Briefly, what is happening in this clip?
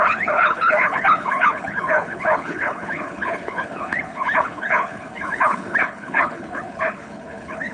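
A pack of hunting dogs barking and yelping over one another.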